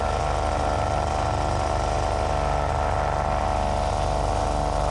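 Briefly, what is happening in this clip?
Paramotor engine and propeller running steadily in flight.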